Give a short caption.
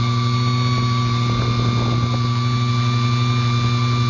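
Hexacopter's electric motors and propellers whining steadily in flight, with several even tones at a constant pitch, heard up close from a GoPro mounted on the craft.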